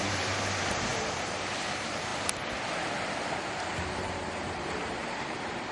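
Sea surf washing onto a pebble beach below, a steady rushing wash of waves, with wind rumbling on the microphone in gusts about half a second in and again about four seconds in.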